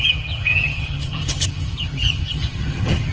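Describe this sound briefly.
Young chickens peeping as they forage, short high chirps scattered through.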